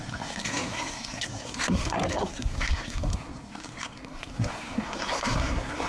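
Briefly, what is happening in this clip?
Shallow seawater sloshing and splashing in irregular swells, as someone wades through it alongside a gill net and a small boat.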